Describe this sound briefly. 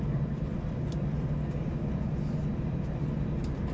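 Steady drone inside an airliner cabin at the gate, a constant low hum with a few faint small clicks on top.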